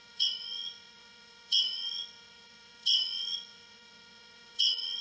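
Apple Watch Ultra's emergency siren sounding from the watch's speaker: short rising high-pitched chirps about every second and a half, growing louder, then from about five seconds in a continuous run of rising sweeps, about two a second.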